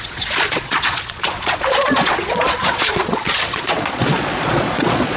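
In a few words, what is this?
horse hooves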